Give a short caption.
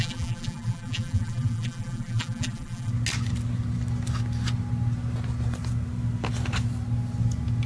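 Plastic Lego pieces being handled and pressed together: scattered small clicks and taps, with a few sharper snaps, over a steady low hum.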